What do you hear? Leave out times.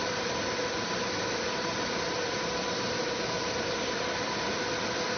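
Chocolate ball mill line and the factory machinery around it running steadily: a constant mechanical hum of several held tones over a broad even hiss, with no change or knocks.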